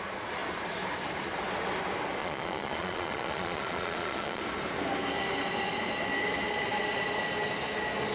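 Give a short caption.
Electric multiple-unit passenger train running past along the platform. It approaches with a rising rush and a held whine.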